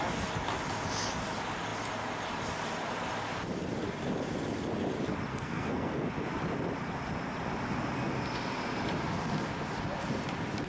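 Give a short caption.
Steady vehicle and road-traffic noise.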